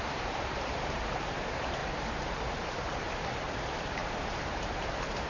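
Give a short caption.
Steady hiss of light rain falling through the woods, with a few faint scattered drop ticks.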